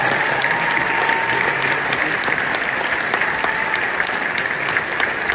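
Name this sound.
audience applause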